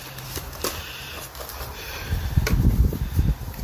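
Irregular low rumbling and thumping on the microphone that starts about halfway through, after a faint, quiet first half.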